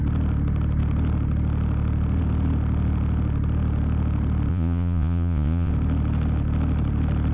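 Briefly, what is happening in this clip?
Vehicle engine idling steadily.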